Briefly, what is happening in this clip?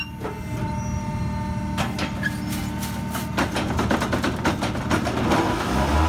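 Conmach BlockKing-09MS concrete block machine running production cycles over a steady hum.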